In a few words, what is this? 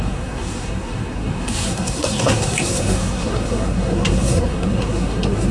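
truck engine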